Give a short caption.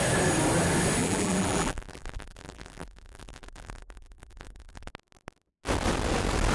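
Very loud, heavily distorted noise with no clear source.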